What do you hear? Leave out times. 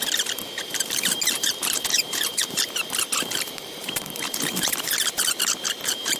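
Thin aluminium sheet-metal air box being handled and fitted around an aircraft engine's cylinders: irregular light scrapes, taps and crinkles of the metal, over a faint steady high whine.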